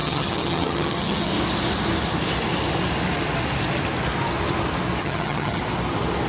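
Steady low engine rumble with a constant hiss over it.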